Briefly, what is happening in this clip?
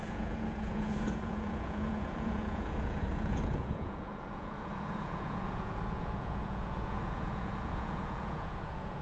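Hino tractor-trailer's diesel engine running as the rig drives off slowly, with road noise. The engine note rises and falls.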